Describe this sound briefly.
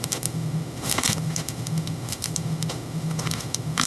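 Gerbils gnawing a crisp sugar-free wafer sheet.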